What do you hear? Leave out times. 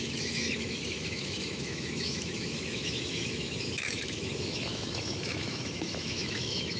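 Outdoor ambience: a steady high hiss of insects with a rough low background noise, broken by a few small clicks of die-cast metal toy cars being handled over loose stones.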